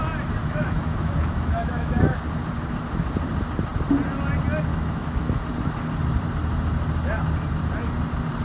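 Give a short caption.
Diesel engine of a crawler crane running steadily, a low continuous drone with a constant pitch.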